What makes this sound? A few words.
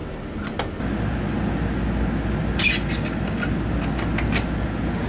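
bike trainer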